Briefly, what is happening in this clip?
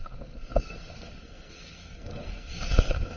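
A small boat moving through choppy water, with water splashing against the hull and irregular knocks and thumps as it meets the waves.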